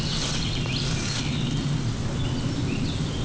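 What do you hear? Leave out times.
Woodland ambience: small birds chirping over a steady low background noise, with a few soft clicks.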